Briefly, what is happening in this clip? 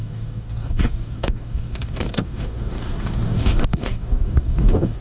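Lexus GS400's V8, its mufflers cut out, running with a steady low hum, with scattered light clicks and knocks over it.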